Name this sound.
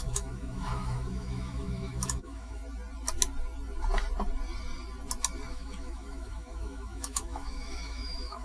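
computer mouse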